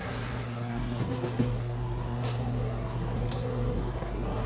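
Small passenger ferry's engine running with a steady low drone, with a couple of brief hissing sounds over it about the middle.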